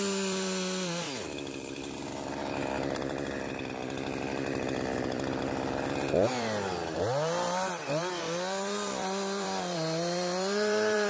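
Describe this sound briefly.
Two-stroke chainsaw limbing a felled spruce.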